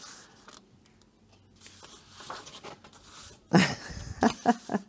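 A paper page of a paperback coloring book being lifted and turned, a soft rustle. About four seconds in comes a short, louder sound from the person's voice, like a throat clear or murmur.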